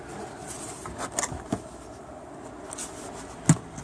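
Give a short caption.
Scattered small plastic clicks and rubbing as a wiring-harness plug is worked out of a Mercedes PSE central-locking pump by hand, its grey locking slide pressed and pulled.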